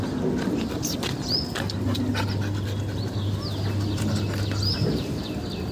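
Young Labrador dog panting, with two sharp clicks between one and two seconds in and high, quick chirps over it from about halfway.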